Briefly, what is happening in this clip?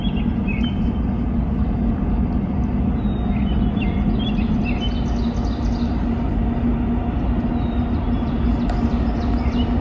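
Distant diesel freight locomotive approaching, heard as a steady low engine drone and hum that slowly grows louder.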